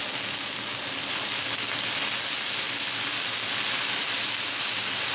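Sake squirted from a squeeze bottle onto fried rice on a hot griddle top, bursting into a loud, steady sizzle that starts suddenly as the liquid hits the hot metal.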